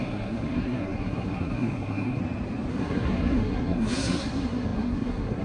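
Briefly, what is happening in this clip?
Metro train running, a steady rumble with a low hum.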